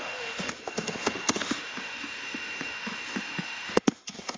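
Typing and clicking on a laptop keyboard: a run of quick, irregular key clicks, with two sharper knocks about four seconds in. A faint steady high whine runs underneath.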